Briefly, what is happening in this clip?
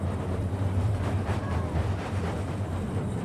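Mine-train roller coaster cars rolling slowly along the track with a steady low rumble, with faint voices of riders and onlookers.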